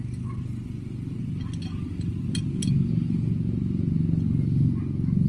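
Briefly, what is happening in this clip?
Small metal clicks and scrapes of carriage bolts and nuts being fitted into a metal satellite-dish mounting bracket.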